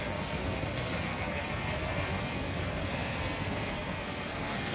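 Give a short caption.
Triple Crown RoadRailer intermodal train rolling past, a steady rush of steel wheels on rail with clickety-clack over the joints.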